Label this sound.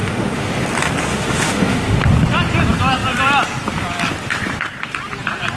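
shouting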